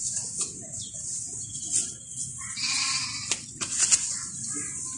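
An animal calls once, bleat-like and about a second long, a little past halfway through, with a fainter call near the end. Under it are scattered light knocks and scrapes of hands working loose soil, over a steady high hiss.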